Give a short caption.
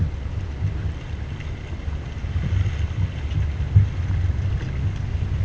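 Wind buffeting the microphone in an uneven low rumble, over a steady hiss of water along the hull of a sailboat under sail.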